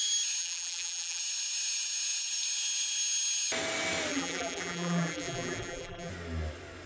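CNC router spindle running with a steady high-pitched whine while carving. About three and a half seconds in, the sound cuts abruptly to a motor winding down, its pitch falling over about three seconds, and a low steady hum remains.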